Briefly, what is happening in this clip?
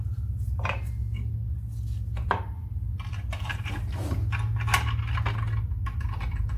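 Light metallic clicks and clinks of hand tools and a brake-shoe return spring being worked onto drum park-brake shoes.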